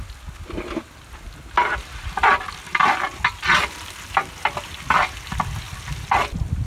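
Metal spoon scraping and stirring whole spices and dried red chillies in a large aluminium pan as they dry-roast: a run of irregular scrapes and rattles, starting about a second in and stopping shortly before the end.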